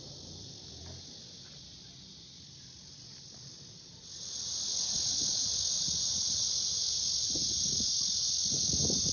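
Steady high-pitched chorus of insects, which jumps suddenly louder about four seconds in. A few low thumps come in the second half.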